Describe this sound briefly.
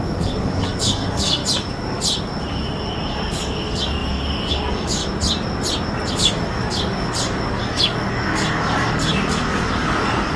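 Sparrows chirping.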